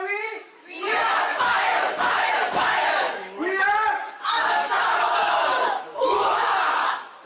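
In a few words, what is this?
children chanting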